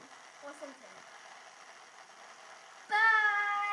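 A child's voice: a short falling exclamation at the start, then, about three seconds in, a loud, long, high-pitched held cry without words, like a cheer.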